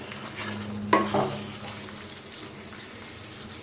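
Thick chicken curry masala sizzling faintly in a kadai as it fries, with one short spatula scrape against the pan about a second in.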